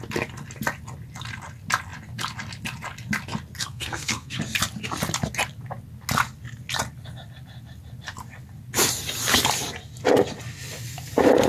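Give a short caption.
A dog eating a soft meal of chicken, rice, spinach and lentils from a bowl: irregular wet chewing and smacking.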